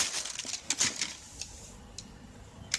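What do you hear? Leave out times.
Thin plastic shopping bag crinkling and rustling in irregular bursts as a cat paws at it, treads on it and pushes its head inside.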